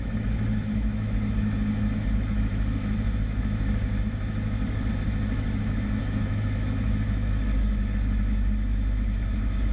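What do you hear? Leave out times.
Cessna 152's four-cylinder Lycoming engine and propeller droning steadily in cruise flight, heard from inside the cabin.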